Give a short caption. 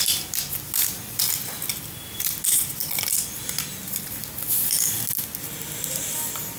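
Cardboard jigsaw puzzle pieces being handled.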